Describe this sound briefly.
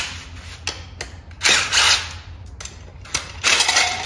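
Cordless impact driver rattling bolts out of an engine block in a series of short bursts, with metal clanks as the steel brackets are pulled off and set down.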